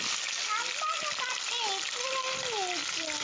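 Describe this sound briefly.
Mackerel pieces deep-frying in hot groundnut oil in a clay pot: a steady sizzle.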